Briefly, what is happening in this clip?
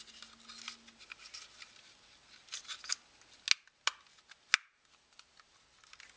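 Handling sounds from reassembling Fat Shark FPV goggles: scattered sharp clicks and taps of the plastic case and strap.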